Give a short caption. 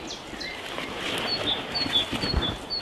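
Birds chirping in short repeated calls over a steady outdoor hiss.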